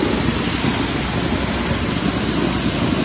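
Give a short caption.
Water gushing under mains pressure from a sheared-off fire hydrant: a steady, loud rush of spray falling and splashing on the street.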